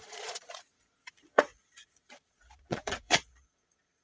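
A plastic freezer bag of frozen blueberries rustles briefly as it is pushed into a wire freezer basket. Then come a single sharp click and, about a second and a half later, a quick run of short clicks and knocks from freezer doors and fittings being handled.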